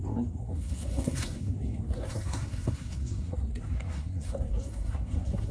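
Grass and wet undergrowth rustling and crackling in short irregular bursts as someone pushes through it, over a steady low rumble of handling or wind.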